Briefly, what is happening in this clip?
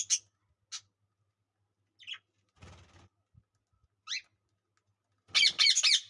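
Budgerigars chirping: two bursts of rapid high chirps.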